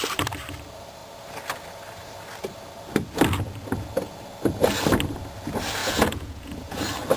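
Aluminium canoe stabilizer arm scraping and clunking in its clamp on the canoe gunwale as it is slid in to pull the floats tight to the hull. The sound comes in several short bursts.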